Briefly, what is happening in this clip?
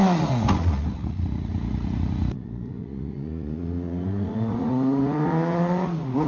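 2017 Yamaha FZ-09's three-cylinder engine through a Toce Performance exhaust without the decibel killer. It idles steadily.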